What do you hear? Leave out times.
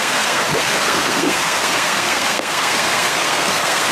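Water splashing and churning as a mass of farmed eels thrash over lumps of paste feed in a tank.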